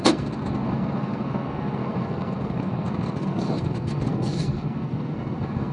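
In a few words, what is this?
truck engine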